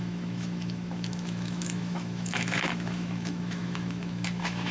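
Beaded earrings being handled and put away: faint clicks and rustles, with a short cluster of clicks about two and a half seconds in, over a steady low hum.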